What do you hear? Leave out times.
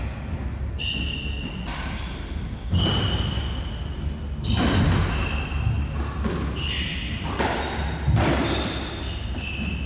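Squash rally.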